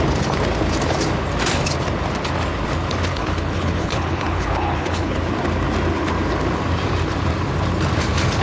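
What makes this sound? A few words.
ambulance siren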